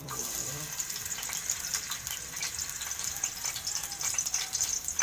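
An egg frying in hot oil in a pan: a steady sizzle with many small crackles, and one sharper click near the end.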